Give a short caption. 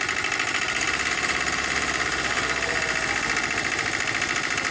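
Small vintage tractor engine idling steadily with a fast, even exhaust beat.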